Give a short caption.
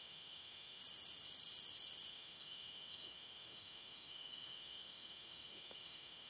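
Night chorus of crickets: a steady high-pitched trilling throughout.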